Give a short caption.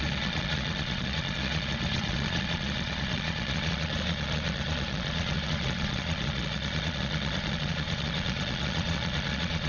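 Tohatsu 6 hp four-stroke outboard motor running steadily with its lower unit in a tub of water.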